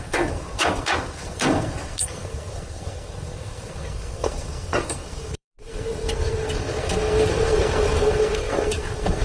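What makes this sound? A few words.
hammer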